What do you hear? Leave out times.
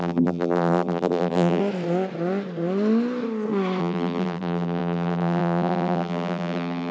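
Toyota Starlet rally car's four-cylinder engine revving hard on a loose stage. Its pitch climbs and drops again and again through gear changes and lifts off the throttle.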